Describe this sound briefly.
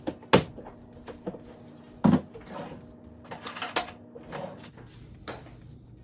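Kitchen handling sounds: a string of sharp knocks and clacks as a plastic measuring cup and ingredient containers are picked up and set down on the counter, with short scraping and rustling between them.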